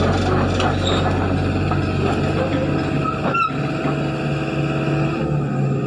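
Hitachi Zaxis 110 hydraulic excavator running while its upper structure swings and the boom lowers; the low steady hum changes about halfway through.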